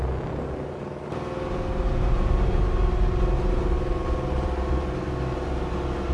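Engine of a bomb-loading lift truck running steadily: a low rumble with a steady hum over it. It dips briefly about half a second in, then runs on evenly.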